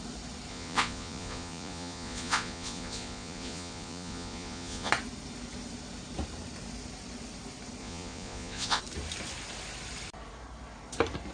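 A few separate sharp clicks and taps of a metal spoon and hands against a glass bowl and a plastic blender cup as chopped onion and green chillies are put in, with a cluster of plastic clicks near the end as the blender's blade base is fitted onto the cup. A faint steady hum runs underneath.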